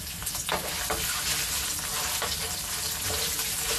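Garlic, ginger, curry leaves and whole spices sizzling in hot oil in a non-stick wok as they are tempered. A wooden spoon stirs them, knocking against the pan now and then.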